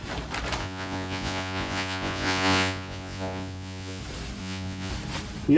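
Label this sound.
packaging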